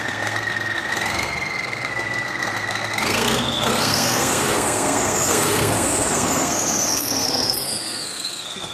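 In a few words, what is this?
tractor engine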